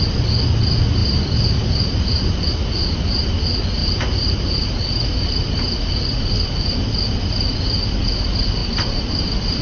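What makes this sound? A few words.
cricket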